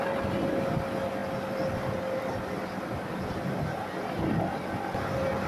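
Yamaha MT-15 V2's 155 cc single-cylinder engine running steadily at highway cruising speed in sixth gear, its even hum holding one pitch under a haze of wind and road noise.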